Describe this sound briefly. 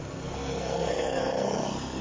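A motor vehicle passing by on the street.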